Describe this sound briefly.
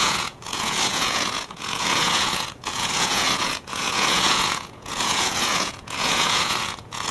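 Adhesive lint roller rolled back and forth over a tatami mat, its sticky sheet peeling off the straw with a crackling rasp.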